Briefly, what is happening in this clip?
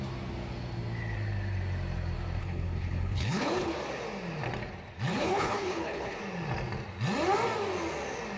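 Ferrari 488 GTB's twin-turbo V8 through a catless-downpipe, valved aftermarket exhaust, free-revved while stationary.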